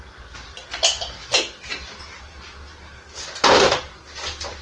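Small spice container handled over a saucepan as cumin seeds are tipped into oil: a few sharp clicks and taps, then one louder knock about three and a half seconds in.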